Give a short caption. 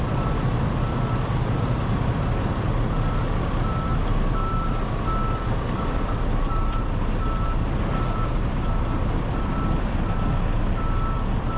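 Semi truck's diesel engine running slowly while the rig backs up.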